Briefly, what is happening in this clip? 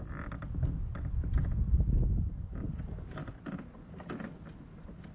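Quickie power wheelchair driving over uneven grass: a steady low rumble from its drive motors and wheels.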